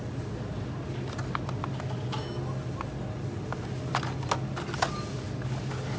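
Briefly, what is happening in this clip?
Hot Wheels blister cards clicking and rattling against one another and their metal pegs as they are flipped through by hand.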